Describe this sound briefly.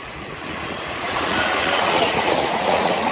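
Electric multiple-unit passenger train approaching and running past beneath on overhead-wired main-line track.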